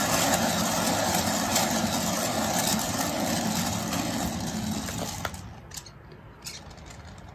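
Paint-pouring spinner whirring steadily as it spins a freshly poured tile, then winding down and stopping about five and a half seconds in, followed by two faint clicks.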